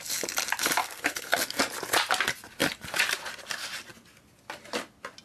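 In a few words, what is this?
plastic packaging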